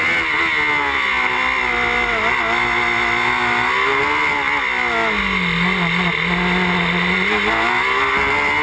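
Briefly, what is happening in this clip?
Small open-wheel formula race car's engine, heard close from on board, revving up and down repeatedly as the driver accelerates and lifts off.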